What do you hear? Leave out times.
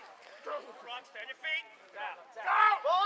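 Voices shouting and calling out at a rugby match.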